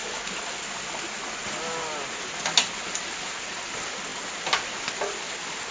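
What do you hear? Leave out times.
Steady hiss of rain and running water.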